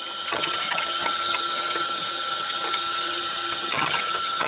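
Hard plastic clicks and knocks as the Arrma Outcast 4S's plastic body shell is worked loose and lifted off its chassis by hand. A few light clicks come about half a second to one and a half seconds in, and a louder clatter of knocks comes about four seconds in.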